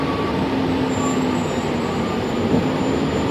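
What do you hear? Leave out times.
Cabin sound of a New Flyer XN60 articulated bus on the move, with its Cummins Westport ISL G natural-gas engine running under the road noise. The engine note rises and falls several times.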